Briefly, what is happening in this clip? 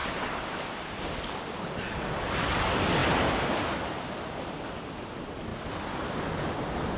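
Rough, heavy sea surf breaking and washing up the beach, with wind buffeting the microphone.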